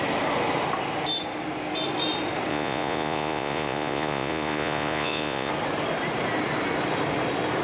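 Dense city street traffic, mostly motorbikes, running steadily and loudly. Short high-pitched beeps sound about one to two and a half seconds in and again about halfway through.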